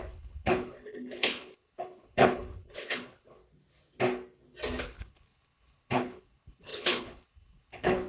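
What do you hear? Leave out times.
Steel bench vise being tightened by hand.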